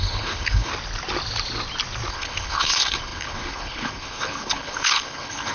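Eating sounds of people chewing with their mouths close to the microphone, over a faint steady river rush, with two sharp smacks about three and five seconds in.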